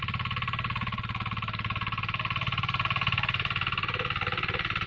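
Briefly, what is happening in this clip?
A two-wheel hand tractor's single-cylinder diesel engine runs steadily while pulling a plough through a rice field. It gives a constant low drone with a steady high whine over it.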